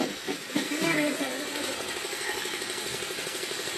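Hand-held frame drums played in a fast, even roll, the strikes too quick to count, taking over after a brief bit of voice at the start.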